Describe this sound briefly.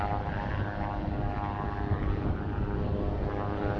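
Fuji T-7 trainer's turboprop engine and propeller running at ground idle: a steady whining hum whose pitch wavers now and then. Heavy wind rumble buffets the microphone underneath.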